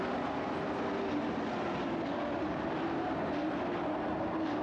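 Engines of a field of race trucks running on the track, a steady drone with engine tones that waver slightly.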